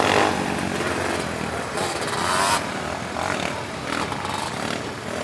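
Racing ATV engines (quads and three-wheelers) on a dirt motocross track, revving and backing off as the machines run the course. One engine revs up sharply about two seconds in.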